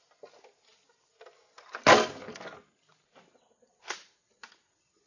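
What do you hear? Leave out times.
A hand tool striking bamboo.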